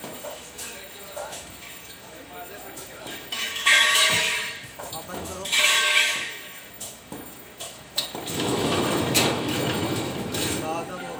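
Stainless-steel sofa-cum-bed being folded and pushed shut: two loud metal scrapes a couple of seconds apart about halfway through, then a longer rumble near the end as the pull-out frame slides in.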